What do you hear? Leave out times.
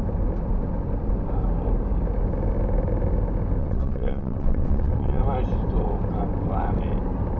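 Car engine and tyre noise heard from inside the cabin while driving at a steady speed: a steady low rumble.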